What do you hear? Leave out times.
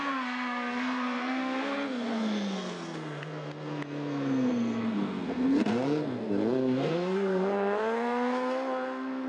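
BMW E30 M3 rally car's S14 four-cylinder engine revving hard, its pitch climbing and falling again and again as the driver accelerates, lifts and changes gear through corners, heard from the roadside as the car passes.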